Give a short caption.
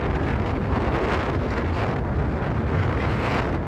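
Steady, loud wind buffeting the microphone of a rider going at full speed on an electric unicycle.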